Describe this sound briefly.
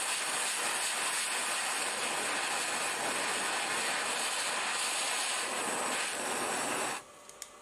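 A blow lamp's flame burning steadily against a ceramic catalytic-lamp stone, heating it red-hot.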